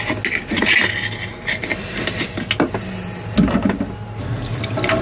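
Small knife scraping and clicking against scallop shells as the white meat is cut free, a few sharp clicks at irregular moments among quieter scrapes.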